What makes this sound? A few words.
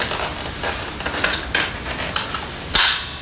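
car seat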